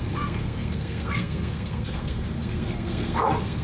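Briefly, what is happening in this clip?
Puppies yipping and barking in play.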